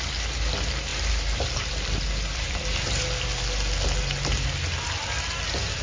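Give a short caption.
Fermented soybeans (tungrymbai) sizzling steadily in oil in a metal kadai on a gas burner while being stirred with a wooden spatula. Faint scrapes and ticks of the spatula against the pan.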